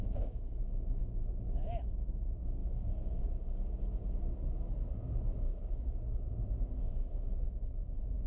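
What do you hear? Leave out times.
Car driving on a wet road, heard from inside the cabin: a steady low rumble of engine and tyre noise.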